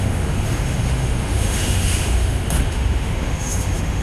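Steady low rumble of city traffic, with one sharp click about two and a half seconds in.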